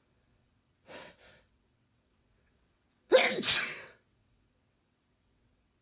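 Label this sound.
sneeze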